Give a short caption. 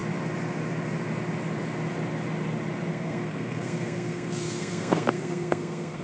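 Automatic car wash machinery running, heard from inside the car: a steady low hum with a hiss of spray and foam over the car.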